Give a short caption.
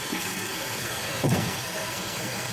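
A pair of closet doors being pushed shut.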